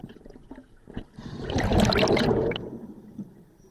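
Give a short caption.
Scuba diver breathing through a regulator underwater.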